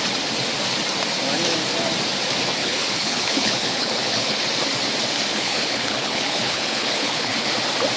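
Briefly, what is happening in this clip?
Steady rushing of shallow stream water around a man wading knee-deep in it.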